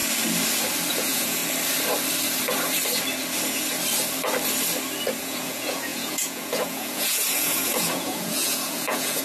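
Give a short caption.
Chopped fenugreek leaves sizzling in hot oil in a kadhai while a spatula stirs them, with scattered short clicks and scrapes of the spatula against the pan. The leaves are being dry-roasted so that their water cooks off.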